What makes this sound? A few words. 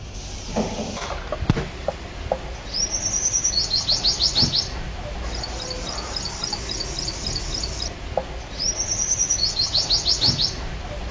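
bird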